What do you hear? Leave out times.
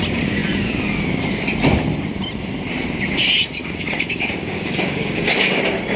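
Road traffic on a highway: a motorcycle passing over a steady road rumble.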